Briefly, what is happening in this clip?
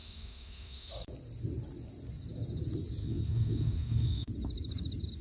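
Insects chirping and trilling in high, steady tones, over a faint low rumble.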